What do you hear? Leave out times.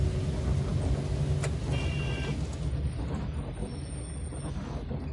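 Car engine and road noise heard inside the cabin while driving in heavy rain.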